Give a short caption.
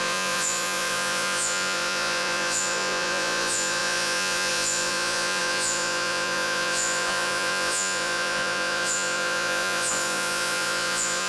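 Forging machine running: a steady hum of several held tones over a hiss.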